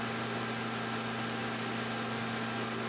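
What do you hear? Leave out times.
Steady low hum with an even hiss over it and no separate clicks or knocks: the room tone of a small lab.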